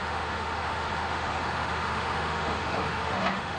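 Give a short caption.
Sawmill engines running steadily.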